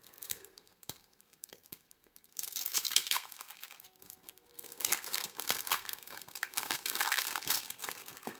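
Plastic wrapper of a 1993 Fleer football card pack being torn open and crinkled by hand: a few faint clicks at first, then a crackling burst about two seconds in and steady loud crinkling through the second half.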